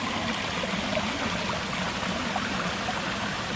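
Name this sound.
creek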